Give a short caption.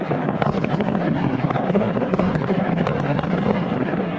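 Fireworks finale barrage: many aerial shells bursting in quick succession, the booms running together into a continuous loud rumble with sharp cracks on top.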